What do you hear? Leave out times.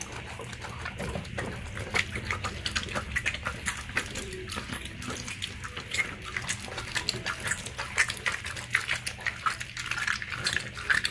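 A dog eating a raw sirloin steak from a metal bowl: a steady run of wet licking, chewing and smacking sounds.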